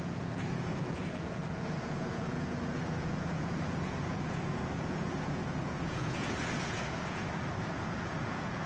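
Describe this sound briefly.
MAN Lion's Classic city bus's straight-six CNG engine (MAN E2876 LUH03) and ZF Ecomat six-speed automatic gearbox running under way, heard inside the passenger cabin.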